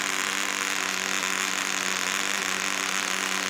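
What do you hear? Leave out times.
PAW 55 model aircraft diesel engine, a tiny single-cylinder two-stroke, running steadily at high speed with its propeller turning: a loud, even, high-pitched buzz.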